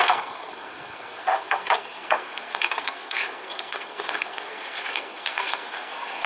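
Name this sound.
gate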